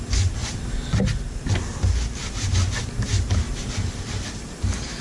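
A gloved hand rubbing topcoat into black-dyed leather wallet pieces, in irregular wiping strokes with low bumps against the wooden workbench.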